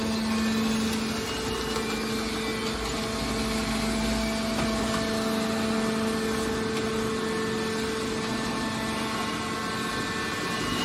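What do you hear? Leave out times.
Hydraulic scrap metal baler's power unit running at idle with a steady, even hum.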